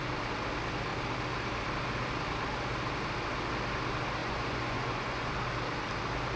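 Fire engine idling: a steady, unchanging low engine hum with an even hiss over it.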